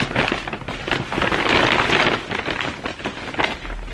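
Brown paper shopping bag rustling and crinkling as a garment is pulled out of it, in irregular crackly bursts.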